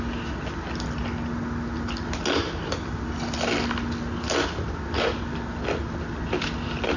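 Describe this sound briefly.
Close-miked chewing and biting of tacos topped with crunchy Takis: quiet mouth sounds with scattered sharp crunches and clicks.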